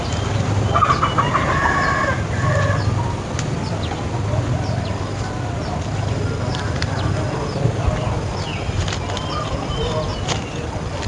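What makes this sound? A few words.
bird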